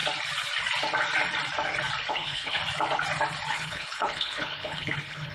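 Green chillies and ginger frying in a pan of hot oil with tempering spices: a faint, steady sizzle with a few sharp clicks scattered through it, over a low steady hum.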